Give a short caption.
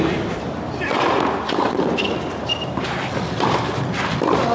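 Tennis ball in a baseline rally on a clay court.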